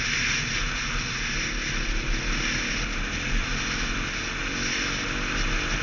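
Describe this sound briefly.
A 450cc single-cylinder four-stroke dirt bike engine running steadily at riding speed, heard from the rider's helmet, with wind rushing and rumbling over the microphone.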